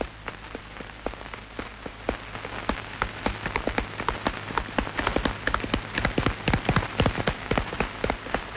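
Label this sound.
rain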